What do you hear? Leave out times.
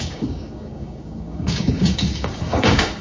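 Scattered light knocks and scuffles of a kitten playing on a cardboard scratcher and scampering across the floor.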